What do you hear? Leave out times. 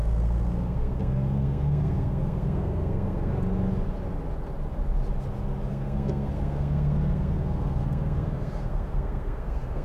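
Mitsubishi L200 2.5 DI-D four-cylinder turbo-diesel and road noise heard from inside the cab while driving.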